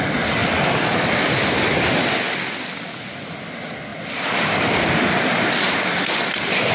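Sea waves washing onto the beach: a rushing surf that swells, dies down for a second or so in the middle, then swells again. Two sharp clicks come about six seconds in.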